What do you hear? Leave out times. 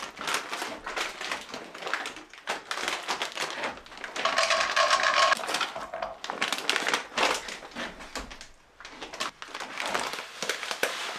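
Dry granola mix (oats and nuts) rustling and scraping in a large frying pan as it is poured in and stirred with a wooden spatula, with a stream of small clicks and short pauses between strokes.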